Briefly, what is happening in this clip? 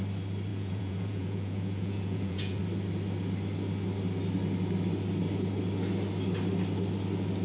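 Samsung front-load washing machine drum spinning, a loud rumble over a steady low hum.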